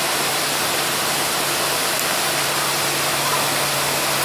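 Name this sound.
stream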